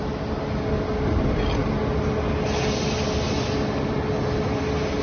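IKING SN7-1600i inverter stud welding machine powered on and idling, its cooling fan running with a steady rush and a faint steady hum. A higher hiss joins for about a second and a half midway.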